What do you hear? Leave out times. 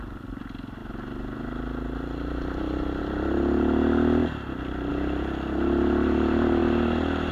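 Sprint Apollo RX 250 dirt bike engine under way.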